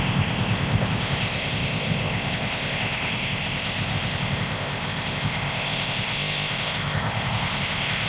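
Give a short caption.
Twin Rolls-Royce Avon turbojets of an English Electric Lightning F6 whining steadily at taxi power.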